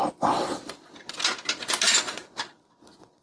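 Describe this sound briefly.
Hands handling and pushing in the Thermalright Frozen Prism 360's fan power cables and plastic connectors, heard as bursts of rustling and scraping.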